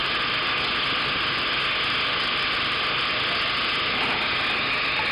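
Fishing boat's engine running steadily under a loud, constant hiss of water spraying from the deck sprinklers.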